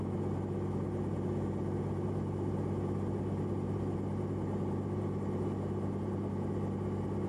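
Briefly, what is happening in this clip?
Robinson helicopter's engine and rotor running steadily on the ground, heard from inside the cabin as a loud, even drone with a steady hum.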